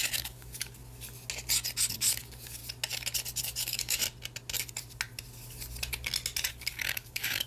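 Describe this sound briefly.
A small hand grater rasping a dry block of clay in quick, continuous strokes, with a few brief pauses; a steady low hum runs underneath.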